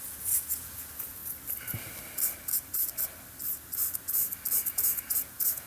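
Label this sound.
paintbrush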